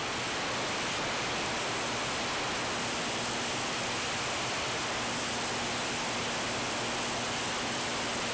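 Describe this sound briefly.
Apprentice RC plane heard from its onboard camera in flight: heavy wind rush with the motor and propeller running at a steady hum.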